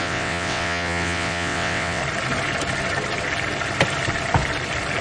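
Thick stew simmering in a pot while a wooden spoon stirs it, with two sharp knocks of the spoon against the pot about four seconds in.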